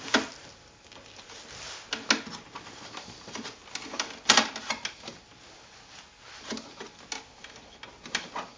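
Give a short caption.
Hands working wiring under a snowmobile hood: scattered irregular clicks, taps and rustles of plastic and wire, as a nylon zip tie is pulled tight to bundle the wires.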